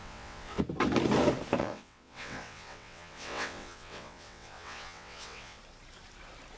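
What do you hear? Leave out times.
A canoe running into the shallows at the shore.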